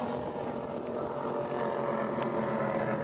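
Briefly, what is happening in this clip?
Performance powerboat engines running at speed.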